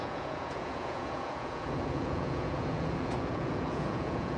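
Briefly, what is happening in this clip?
Terex 220-ton mobile crane's diesel engine running steadily while its outriggers are set.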